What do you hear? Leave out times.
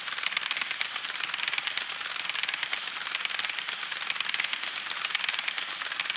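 HO-scale model coal hopper cars rolling over the track, their metal wheels clicking steadily and rapidly over the rail joints in a continuous clatter.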